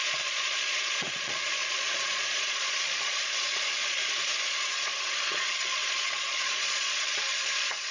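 Rice sizzling in hot olive oil in a pot just after a blended onion and garlic mixture is poured in, steady and loud, while a wooden spoon stirs through it with a few light knocks against the pot.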